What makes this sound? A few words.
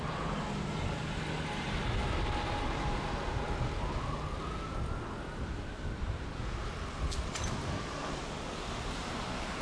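siren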